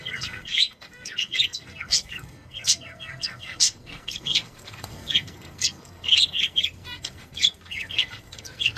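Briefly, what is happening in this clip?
A flock of small aviary finches, zebra finches and canaries among them, chirping at once: a dense, unbroken chatter of short, high-pitched calls.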